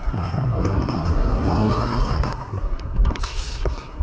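Adapt HyperSkate GTO inline skate wheels rolling over concrete paving, a steady low rumble, with a few small clicks and one sharp knock about three and a half seconds in.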